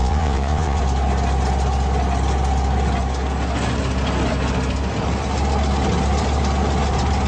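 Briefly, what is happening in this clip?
International 885XL tractor's four-cylinder diesel engine running steadily under load while pulling a small square baler through hay.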